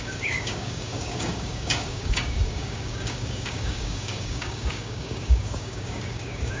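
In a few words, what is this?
bird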